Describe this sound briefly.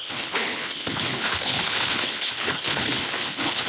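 Leaves and branches rustling in several bursts.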